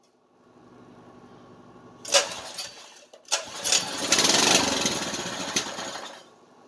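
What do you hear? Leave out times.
Baja 196cc single-cylinder engine being pull-started on starting fluid.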